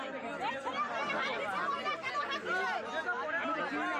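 Several people talking over one another in a crowd, an ongoing argument.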